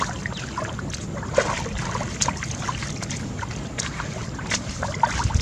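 Shallow river water sloshing at the bank, with a scattering of small, sharp splashes and wet slaps a second or so apart.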